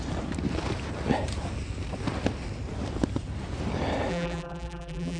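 Light scattered clicks and rustles of hands working fishing gear at an ice hole, with a short soft scrape about three and a half seconds in.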